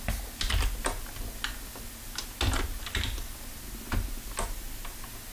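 Computer keyboard keystrokes: about ten faint, irregularly spaced key clicks with short pauses between them.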